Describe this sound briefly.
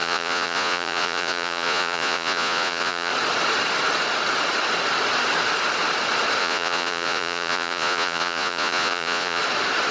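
Heavy rain falling in a steady, even hiss, with no letup.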